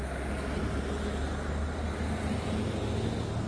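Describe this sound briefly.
Road traffic: cars and trucks driving past one after another, each swelling and fading.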